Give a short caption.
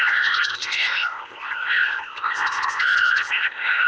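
A large flock of waterbirds calling as they take off from the water.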